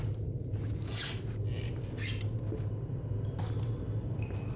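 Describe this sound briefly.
Footsteps and scuffs of shoes climbing a stairwell at an irregular pace, over a steady low hum.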